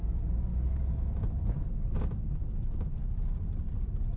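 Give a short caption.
Cabin sound of a Suzuki Mehran's small three-cylinder petrol engine driving at low speed: a steady low rumble whose engine note rises and falls, with occasional knocks and rattles.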